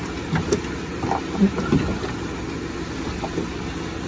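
Boat engine idling: a steady low rumble, with a couple of faint brief knocks around the middle.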